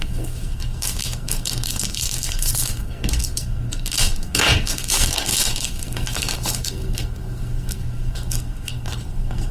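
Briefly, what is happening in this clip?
Foil wrappers of Upper Deck Series 1 hockey card packs crinkling and tearing as they are ripped open by hand, with sharp clicks and rustles of cards being handled.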